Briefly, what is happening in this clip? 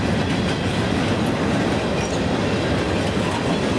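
Canadian National freight train's covered hoppers and tank cars rolling past close by, a steady rumble of steel wheels on rail.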